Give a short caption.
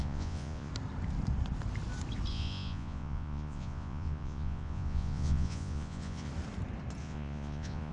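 A fishing reel is cranked as a hooked largemouth bass is brought in and lifted from the water by hand, giving scattered small clicks and handling noises over a steady low rumble.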